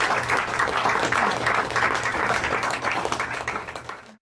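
Audience applauding, fading down and cutting off to silence about four seconds in.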